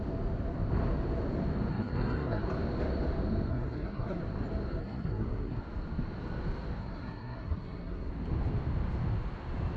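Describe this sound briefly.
Wind buffeting a GoPro 10's microphone on a moving bike: a loud, unbroken low rumble that the camera's wind noise suppression does not remove.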